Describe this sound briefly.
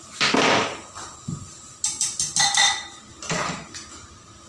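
Knocks and clinks of a small electric food chopper's glass bowl and loose blade being handled, with the motor off.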